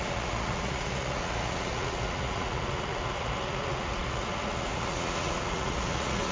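A motor yacht's engines running steadily under way, a constant low hum, with an even rush of wind and water over it, heard from inside the galley through an open door.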